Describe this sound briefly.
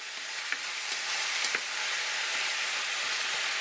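Ground beef sizzling steadily as it browns in an enamel frying pan while a wooden spatula stirs and breaks it up, with a few sharp knocks of the spatula against the pan.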